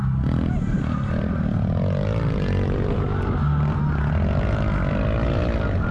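Off-road motorcycle engine revving as the bike climbs a steep muddy hill. The pitch rises and falls with the throttle, then sweeps sharply higher near the end and holds there.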